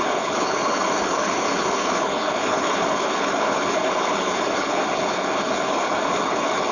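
Steady hiss with a faint hum underneath; no distinct clicks or events.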